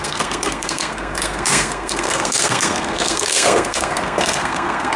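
Irregular clicking and rustling of cardboard packaging and plastic wrap as a boxed, still-wrapped PC power supply is worked out of its box by hand, with two louder rustles a little under two seconds in and about three and a half seconds in.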